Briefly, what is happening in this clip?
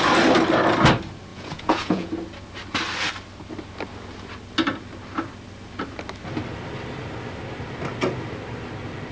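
Hands handling polystyrene foam wing-core blocks.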